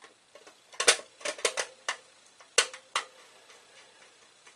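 Sharp clicks and taps of fingers and small parts against the metal shielding of an Amiga 1000: a quick cluster about a second in and two more near three seconds, some leaving a short metallic ring.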